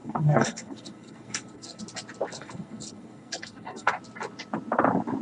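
Cloth rubbing over the metal faceplate of a vintage AIWA hi-fi unit: faint, quick scratchy strokes as the panel is buffed to a shine after polishing.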